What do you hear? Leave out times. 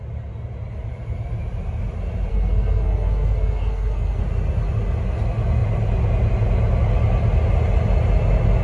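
V/Line N class diesel locomotive's EMD V12 two-stroke engine throttling up to pull away.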